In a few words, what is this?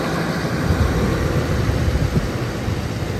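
truck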